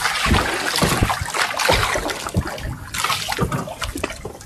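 Sea water lapping and splashing against the hull and outrigger of a small outrigger fishing boat, in irregular slaps.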